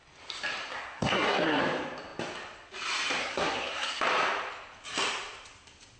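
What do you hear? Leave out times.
Hatchet chopping at a wooden chair frame.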